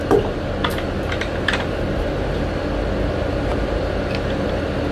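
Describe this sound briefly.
Hand soldering on a circuit board: a steady hum in the background, with scattered light clicks and taps from the iron and board handling.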